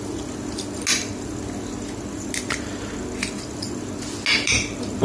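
Plastic housing parts of a reverse-osmosis low pressure switch clicking and tapping together as they are handled and fitted, with two sharp clicks in quick succession near the end followed by a dull thump.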